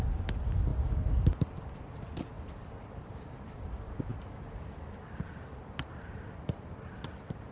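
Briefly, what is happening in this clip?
Footballs being kicked during outdoor team training: sharp thuds at irregular intervals.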